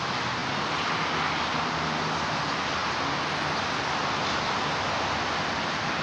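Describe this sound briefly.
Steady outdoor background noise: an even hiss with a faint low hum beneath it, unchanging throughout.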